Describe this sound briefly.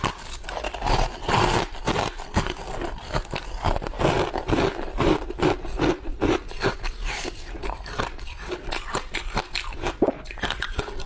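Frozen flavoured ice, passion-fruit ice and crumbly purple ice, being broken apart and bitten and chewed close to a lapel microphone: dense crackling crunches one after another.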